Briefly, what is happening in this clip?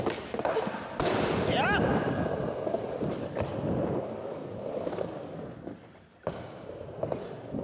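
Skateboard wheels rolling over wooden ramps, broken by several sharp clacks of board pops and landings.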